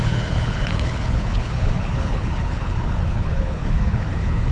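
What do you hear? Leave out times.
Street traffic: a car passes by on the road beside the sidewalk.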